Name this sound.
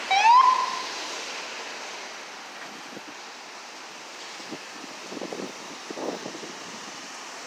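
police siren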